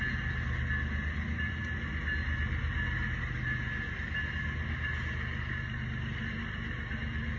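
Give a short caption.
BNSF freight train rolling past, a steady loud rumble of wheels on rail. A thin high squeal comes and goes over it.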